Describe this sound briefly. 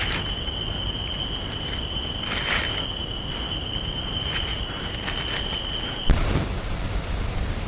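Night insects calling in a steady high trill at two pitches, with a few faint rustles in the leaf litter.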